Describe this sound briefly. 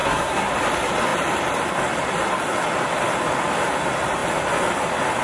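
Handheld gas blowtorch burning with a steady rushing hiss as its blue flame heats a pair of disc brake pads, burning off the contamination that makes them squeal.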